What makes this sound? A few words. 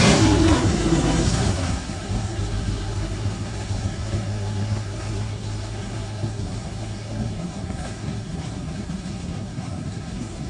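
motorcycle engine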